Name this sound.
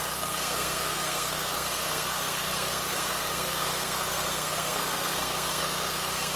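sawmill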